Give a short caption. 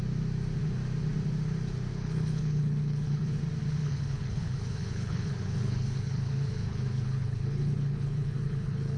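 Polaris RZR XP 1000 side-by-side's twin-cylinder engine running steadily while driving off-road, its note wavering up and down a little.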